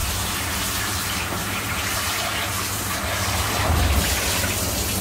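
Kitchen sink faucet running, the water splashing over a frying pan as it is rinsed by hand.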